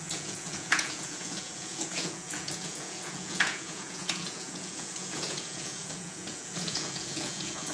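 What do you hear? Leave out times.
Fischertechnik ball contraption running: its plastic gear train turns while steel balls roll and rattle along plastic tracks in a steady clatter.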